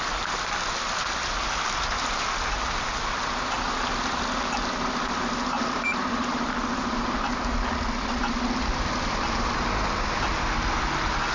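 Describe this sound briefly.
Road traffic: a steady wash of vehicle noise.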